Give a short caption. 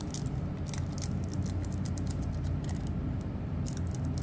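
Scattered light crinkles and small clicks of nail transfer foil being handled and pressed onto a plastic press-on nail tip by hand, over a steady low hum.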